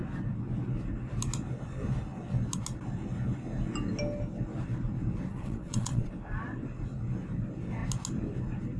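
Four short, sharp computer mouse clicks, each a quick press and release, spread a second or more apart over a low steady room hum.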